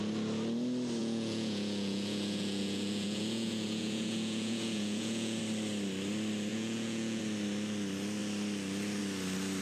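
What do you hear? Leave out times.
Turbocharged diesel engine of a super stock pulling tractor held at full throttle under load while it pulls the sled.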